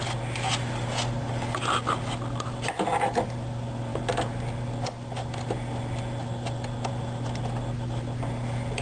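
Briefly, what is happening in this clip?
Scattered light clicks and taps of a screwdriver and fingers working the screws and wooden axle caps on a laser-cut plywood 3D-printer frame, over a steady low hum.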